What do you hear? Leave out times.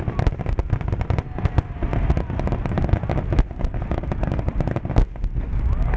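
Aerial firework shells bursting in a rapid barrage: many sharp bangs and crackles over a continuous low booming rumble.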